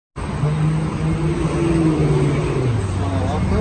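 A road vehicle's engine running with a steady low hum that drops in pitch about three seconds in. The sound cuts in after a moment of dead silence at the start.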